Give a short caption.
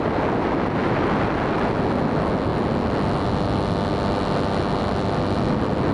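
Small RC airplane in flight with its Ohlsson & Rice Compact III two-stroke gasoline engine and propeller running steadily, heard from the wingtip with airflow rushing over the microphone.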